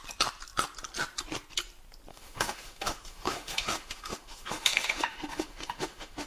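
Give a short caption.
A person chewing food close to a clip-on microphone: a dense, unbroken run of crunching and wet mouth clicks, over a steady low hum.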